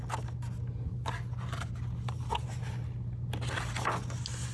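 Paper pages of a hardcover picture book being handled and turned: scattered faint rustles and taps, then a longer rustle as a page turns, about three and a half seconds in. A steady low hum runs underneath.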